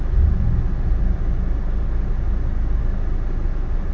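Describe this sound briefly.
Steady low background rumble.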